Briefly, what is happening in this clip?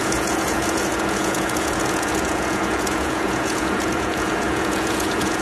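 Salmon fillet sizzling and crackling on foil in a grill, with many small pops and a few louder spells of hissing, over a steady hum from the cooker.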